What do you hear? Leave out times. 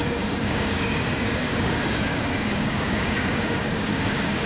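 Double-stack intermodal container train rolling past at close range: a steady rumble and clatter of well-car wheels on the rails, with a thin steady wheel squeal over it.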